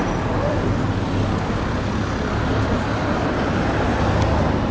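Steady vehicle and road noise, with a brief high-pitched tone in the first second.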